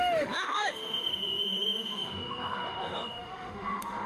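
Loud shouting voices in the first second. Then a long, steady, high-pitched tone holds for about two and a half seconds as the wrestling is stopped, over gym crowd noise.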